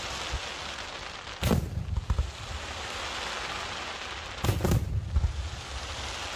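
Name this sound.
fireworks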